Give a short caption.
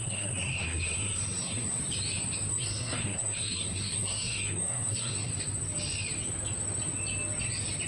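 Steady high-pitched insect drone, with frequent short bird chirps over it.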